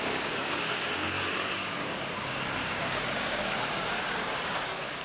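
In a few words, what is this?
jet airliner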